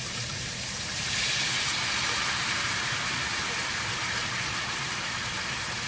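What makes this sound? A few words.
frying pan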